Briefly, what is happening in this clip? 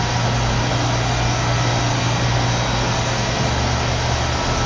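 Steady machine noise with a constant low hum.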